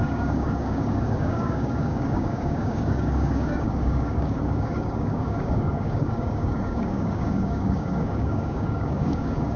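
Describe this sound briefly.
Steady low rumble of a boat's engine running at sea, mixed with water noise.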